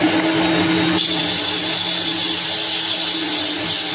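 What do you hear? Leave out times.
Homemade metal lathe running steadily with a faint motor hum while a boring tool cuts into an aluminium workpiece.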